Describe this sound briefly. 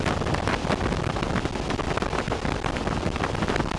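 Subsonic wind tunnel running steadily with a free stream of about 40 mph: a loud, even noise of the fan and airflow, with no breaks.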